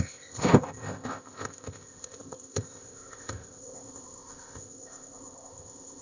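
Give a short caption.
Sharp small metal clicks and knocks of spinning-reel parts being handled and fitted, scattered through.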